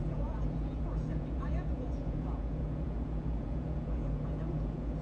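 Distant dialogue from a movie playing on a TV, over a steady low hum.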